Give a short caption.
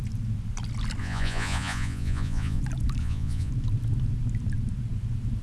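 Canoe paddle strokes.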